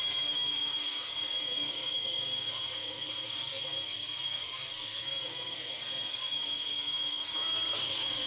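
FDM 3D printer printing PLA: a steady high whine with fainter motor tones that shift as the print head moves, louder for a moment near the end.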